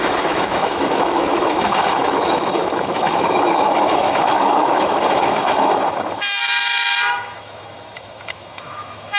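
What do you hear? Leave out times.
Diesel locomotive horn and a passing train.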